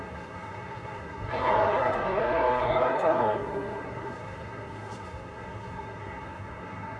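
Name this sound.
train horn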